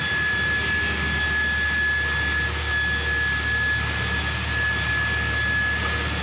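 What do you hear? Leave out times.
Pumps of a 1000 LPH automatic reverse-osmosis water plant running steadily after being switched back on by the treated-water tank's float switch, with a constant high-pitched whine over the motor hum.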